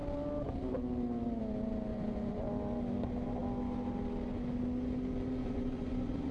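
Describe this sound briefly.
Motorcycle engine running at road speed under heavy wind rush.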